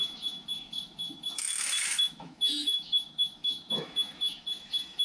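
Light knocks of tools and metal engine parts being handled, near the start and again about three and a half seconds in, with a short hiss about one and a half seconds in. Under them runs a fast, even pulsing high-pitched tone.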